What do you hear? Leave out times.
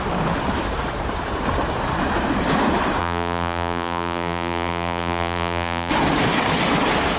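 Waves washing on the shore with wind.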